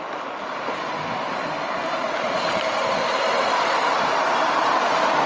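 Small van driving up the street toward the microphone, its engine and tyre noise growing steadily louder as it comes close.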